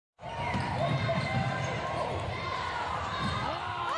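A basketball dribbled on a hardwood gym floor during a fast break, under steady crowd noise and shouting from the bleachers. The sound starts a moment in, and the crowd's voices rise near the end as the shot goes up.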